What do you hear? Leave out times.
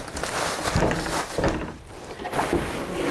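Packaging being handled: plastic and cardboard rustling and crinkling, with scattered knocks and scrapes throughout.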